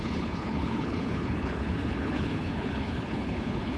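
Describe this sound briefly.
A train moving slowly along the tracks, heard from on board: a steady running rumble.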